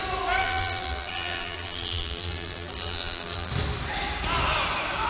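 Basketball game sound in an indoor arena: a ball bouncing on the court with voices from players and crowd. The sound drops sharply at an edit cut about half a second in.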